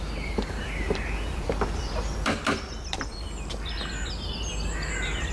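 Birds chirping and twittering over a steady low outdoor background, with scattered light footsteps and two sharp clicks close together about two and a half seconds in, the loudest sounds.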